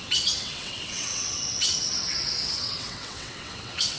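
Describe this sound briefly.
Wild birds calling.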